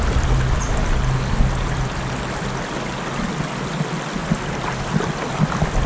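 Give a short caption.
Small stream running over a shallow gravel riffle: a steady rushing of water.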